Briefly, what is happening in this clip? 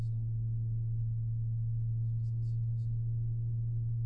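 Arctic P120 PWM 120 mm PC fan recorded at about 1 cm, running with a strong steady low hum and fainter higher tones.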